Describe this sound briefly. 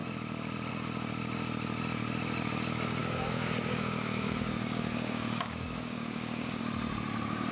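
Yamaha FZ-09's three-cylinder engine running at idle through a Yoshimura slip-on exhaust, steady and even.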